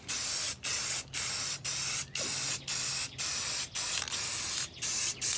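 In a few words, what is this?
spray can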